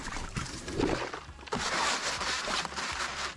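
Pond water splashing and sloshing around a floating stack of rigid foam insulation boards as a person climbs onto it, with a brief louder splash about half a second in.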